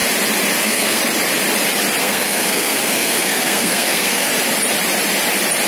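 Steady rush of water flowing along a concrete channel: an even, unbroken hiss, with a few faint ticks in the second half.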